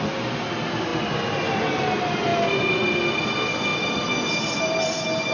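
Sydney Trains Millennium (M-set) double-deck electric train pulling away from the platform: its traction drive whines in several tones that slide in pitch as it gathers speed, over the rumble of wheels on rail. Short hissing bursts come in over the last two seconds.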